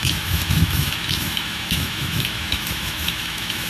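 Hand brayer being rolled over paint-covered brown paper: faint rustling with scattered small ticks and clicks, the sharpest three coming just after the start, about a third of the way in and halfway through.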